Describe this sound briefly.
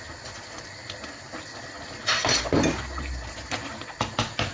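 Cooking pot sounds.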